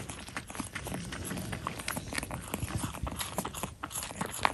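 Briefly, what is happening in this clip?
Young Shiba Inu puppies suckling at their mother: a faint, continuous patter of small wet clicks and smacks.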